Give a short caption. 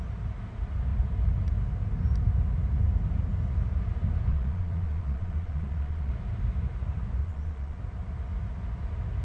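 Wind buffeting an outdoor microphone: a low, uneven rumble that swells and eases in gusts. A few faint, short, high chirps come through now and then.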